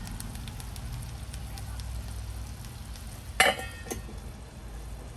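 A pan of chicken and potatoes simmering in its braising liquid, a steady low bubbling with faint crackles. A glass pan lid clinks against the pan at the start, and rings more loudly a little past halfway, with a smaller knock just after.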